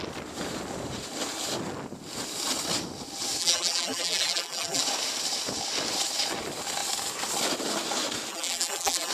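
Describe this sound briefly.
Wind rushing over the microphone of a handheld Flip camcorder carried down a ski slope: a loud, constant noise that rises and falls.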